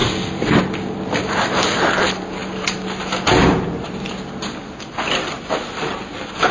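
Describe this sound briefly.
Several hollow knocks and clunks of things being handled and set down.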